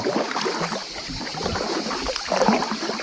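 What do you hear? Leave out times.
Kayak paddle strokes dipping and splashing in calm river water, one after another at an uneven pace, over a steady hiss.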